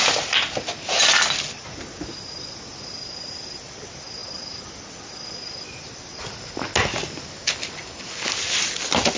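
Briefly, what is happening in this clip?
Wood being worked by hand.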